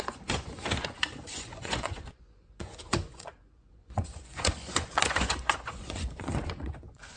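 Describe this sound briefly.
Paper grocery bags rustling and packaging crinkling as groceries are unpacked, with light taps and clicks as items are set down on a stone countertop.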